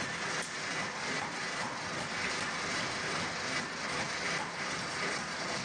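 Forge-shop machinery running steadily: a dense, even hiss and hum with no distinct hammer blows.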